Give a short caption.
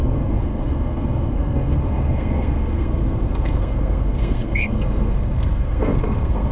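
Steady low rumble of a fishing boat's engine running, with a few faint clicks and knocks through it.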